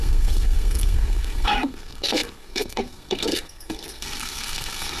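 Metal ladle stirring and scraping a thick masala in a large metal kadai over a wood fire, with a few sharp scrapes and clicks in the middle, then a steady sizzle from about four seconds in. A low rumble fills the first two seconds.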